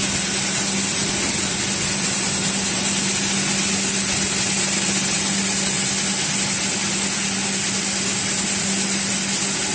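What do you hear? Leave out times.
A 5XZ-8 gravity separator running while sorting shelled corn: a steady hiss of kernels shaking and sliding across its vibrating, air-blown deck, over a steady low hum.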